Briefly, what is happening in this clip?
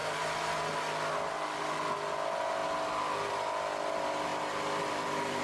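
Corded jigsaw running steadily as its blade cuts a round hole through pallet-wood boards.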